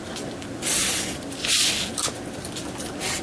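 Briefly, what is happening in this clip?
Pencil lead drawn along a wooden ruler on paper: several short scratchy strokes, ruling the lines of a bodice dart on a paper pattern.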